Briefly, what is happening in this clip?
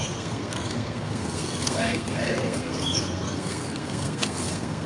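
Outdoor ambience with birds chirping at intervals over a low, even background.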